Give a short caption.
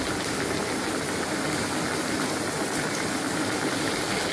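Samosas deep-frying in hot oil in a kadai: steady sizzling and crackling of bubbling oil.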